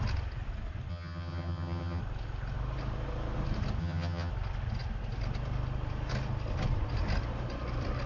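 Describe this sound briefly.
Honda ADV150 scooter's single-cylinder engine running steadily while riding a rough dirt track, with frequent short clicks and knocks over the engine hum.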